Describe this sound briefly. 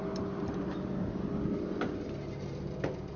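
ÖBB class 5047 diesel railcar pulling in alongside the platform.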